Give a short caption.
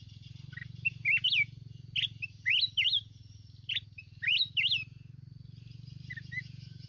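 Red-whiskered bulbul singing short, loud whistled phrases.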